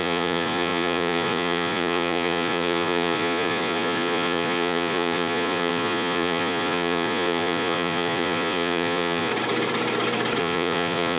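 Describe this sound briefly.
Film projector running with a steady, unchanging mechanical clatter as the old silent home movie is played back.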